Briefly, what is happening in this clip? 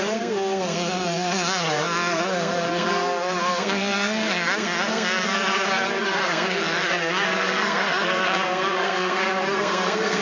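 Several motocross motorcycles racing, many engines revving up and down at once, their pitches rising and falling over one another.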